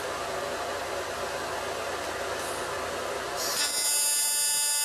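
AC TIG welding arc from a Primeweld 225 on thick aluminum, striking about three and a half seconds in after a steady hiss and then buzzing loudly with a high, steady, many-toned whine, as filler rod is added to build up the end tack.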